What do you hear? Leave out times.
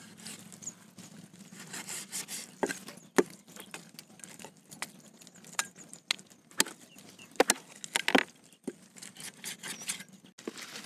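Meat cleaver chopping raw turkey pieces on a wooden log: irregular knocks as the blade cuts through the meat into the wood.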